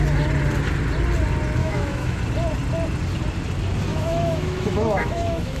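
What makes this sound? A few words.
vehicle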